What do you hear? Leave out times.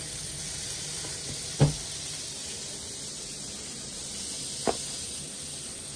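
Beef burger patties sizzling on a flat-top griddle, a steady hiss, with a few sharp metallic knocks of kitchen utensils now and then.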